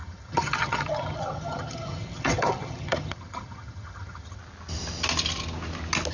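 Scattered sharp clicks and taps with some rustling, the loudest pair about two seconds in.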